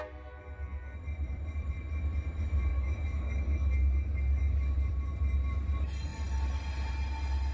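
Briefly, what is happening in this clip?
Wisconsin & Southern diesel locomotive sounding its horn for a grade crossing: a long blast, a short blast.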